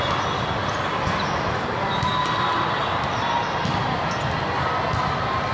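Volleyballs being struck and bouncing on the court floor, a few scattered knocks over the steady din of a busy tournament hall.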